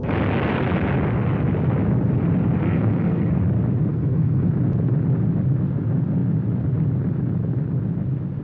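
Explosion: a sudden blast about a third of half a second in, followed by a long low rumble that slowly fades.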